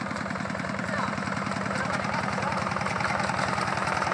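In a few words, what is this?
hand tractor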